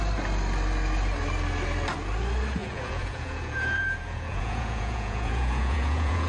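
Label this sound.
garbage truck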